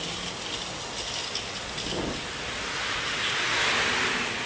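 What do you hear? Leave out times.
Steady outdoor traffic noise.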